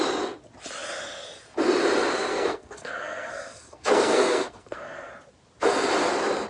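A latex balloon being blown up by mouth: four long, loud puffs of breath into it, each followed by a quieter breath in.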